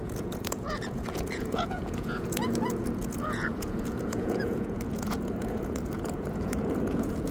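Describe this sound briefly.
Sulphur-crested cockatoos and rainbow lorikeets feeding on seed, beaks cracking and picking at the seed with many small clicks, with soft scattered chirps and calls from the birds.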